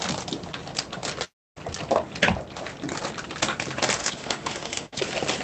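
A cat crunching dry kibble: a quick, irregular run of crunches and clicks, with a brief cut-out about one and a half seconds in.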